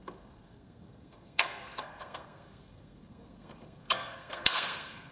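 Metal clunks and scraping from a Harbor Freight 34706 wood lathe's swiveling headstock and its locking lever being worked by hand. One sharp knock comes about one and a half seconds in, then two more close together near the end, the last trailing off in a scrape.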